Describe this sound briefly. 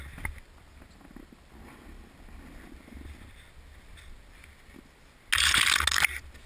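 A snowboard and gloved hands moving slowly through snow, with soft bumps and low rumble on the camera's microphone.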